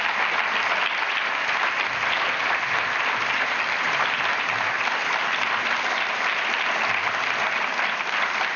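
Large audience applauding steadily, a dense clatter of many hands clapping.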